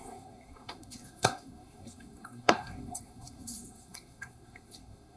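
A person eating at a table: quiet chewing and handling noises with scattered sharp clicks, the two loudest about a second and a half and nearly three seconds in.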